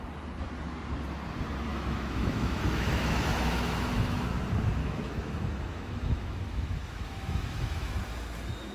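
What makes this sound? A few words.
vehicle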